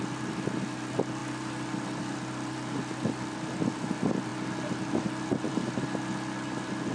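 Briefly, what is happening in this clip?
Small outboard motor of a launch running steadily at low speed alongside a rowing eight.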